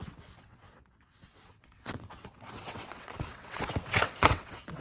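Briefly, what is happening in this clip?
Cardboard retail packaging being handled: irregular taps, knocks and paper rustles as the backing card is turned over and its tabs are peeled.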